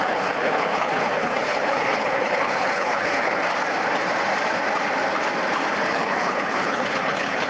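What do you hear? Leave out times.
Diesel locomotive engine running steadily as the locomotive moves along the tracks.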